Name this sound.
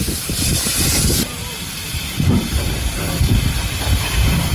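steam locomotive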